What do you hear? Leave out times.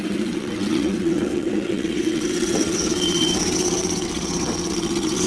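Motorcycle engines.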